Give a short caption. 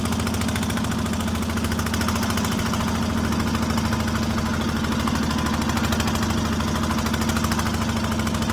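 The engine of a small wooden outrigger fishing boat running steadily under way.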